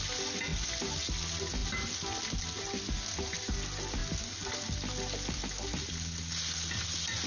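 Raw prawns sizzling as they fry in hot olive oil with browned garlic, with scattered clicks and scrapes of a wooden spatula being moved around the pan.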